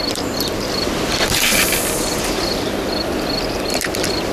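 Handling sounds of a spinning rod and reel: a sharp click, a short whoosh about one and a half seconds in, and a couple of clicks near the end. Underneath, quiet outdoor ambience with a faint chirp repeating about three times a second.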